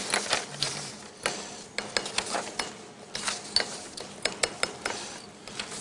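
A spoon stirring in a cup, clinking irregularly against its sides a couple of times a second.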